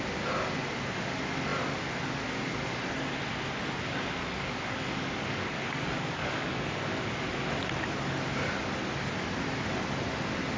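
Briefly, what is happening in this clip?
Steady background hiss with no speech.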